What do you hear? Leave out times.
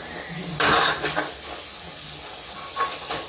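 Metal spoon clinking and scraping against a cooking pot as the food is stirred and scooped. About nine sharp knocks come scattered through.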